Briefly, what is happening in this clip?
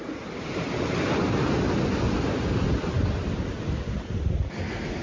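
Lake Michigan waves breaking and washing up a sandy beach.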